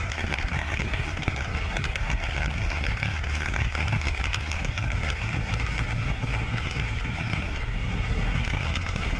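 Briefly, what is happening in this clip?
Briggs & Stratton Animal single-cylinder four-stroke kart engine running at racing speed, heard from on board the kart.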